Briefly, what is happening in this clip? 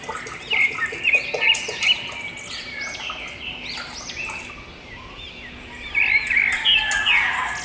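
Background birds and chickens calling.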